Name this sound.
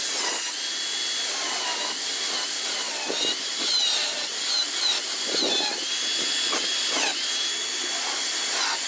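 angle grinder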